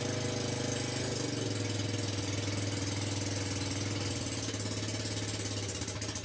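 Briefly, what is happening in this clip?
Kymco 125 cc single-cylinder ATV engine running on a homemade CDI ignition.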